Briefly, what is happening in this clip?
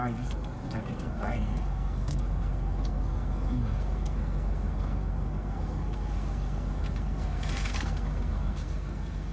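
Steady low hum inside a parked car's cabin.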